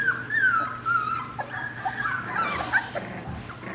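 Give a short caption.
Lab-mix puppies whimpering and yipping as they play.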